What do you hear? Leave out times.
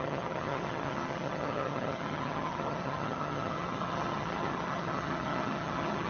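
Poreba TR135 engine lathe running under power: a steady mechanical hum from the machine with a high whine.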